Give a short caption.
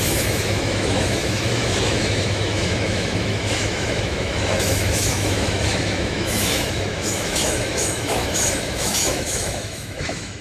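Freight train of loaded cement hopper wagons rolling past close by: a steady heavy rumble of steel wheels on rail with repeated sharp clacks.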